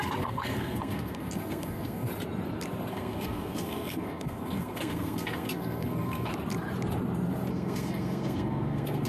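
Ford Bronco driving on a dirt course: steady engine and tyre rumble with scattered small ticks. From about seven seconds in, the engine note climbs as the vehicle accelerates.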